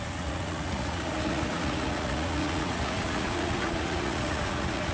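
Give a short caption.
Diesel engines of a Komatsu PC200 hydraulic excavator and a dump truck running steadily while the excavator loads soil, with a hum whose pitch shifts slightly as the excavator works.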